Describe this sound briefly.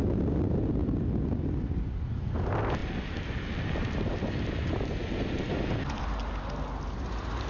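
Heavy wind buffeting on the microphone of a camera carried along on an electric unicycle being ridden at speed.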